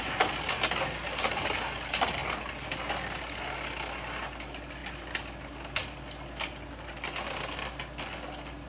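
Two Beyblade Burst spinning tops, Wonder Valtryek and Brutal Luinor, whirring and rattling against each other and the plastic stadium floor. The whirr grows steadily quieter as they lose spin, and a few separate sharp clicks sound in the second half as they strike each other.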